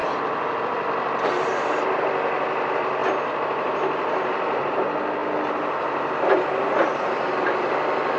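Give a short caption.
John Deere 410 backhoe's diesel engine running steadily just over idle while the backhoe digs.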